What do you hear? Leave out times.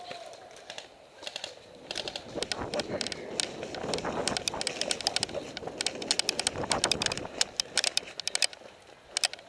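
A player running over dry ground and leaves.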